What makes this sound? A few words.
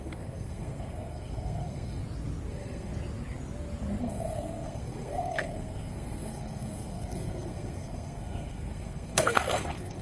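dove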